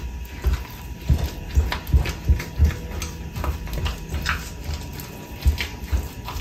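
A silicone spatula stirring a thick, moist meatloaf mixture in a glass bowl on a wooden cutting board: irregular soft thumps and clicks, a few a second.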